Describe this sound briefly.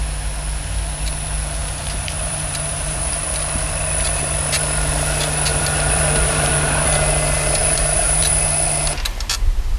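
Electric Krot cultivator running on a frequency converter while it pulls a plough through the soil: a steady high whine over a low hum, with scattered clicks.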